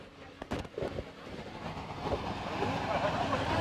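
Children jumping on an inflatable bouncy castle. A few separate thumps come in the first second, then a louder, continuous rumble of jumping on the air-filled vinyl builds through the second half, over a steady low hum.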